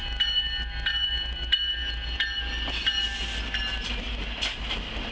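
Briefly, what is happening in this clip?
GO Transit commuter train of bilevel coaches pushed by an F59PH diesel locomotive, rushing past close by with wheels clicking over the rail joints.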